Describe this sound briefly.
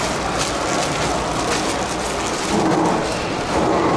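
Clear plastic bag crinkling and rustling as a salmon fillet is slid into it and the bag is wrapped around the fish.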